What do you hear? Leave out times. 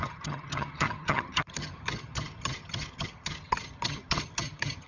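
Wooden pestle pounding garlic and chili in a stone mortar.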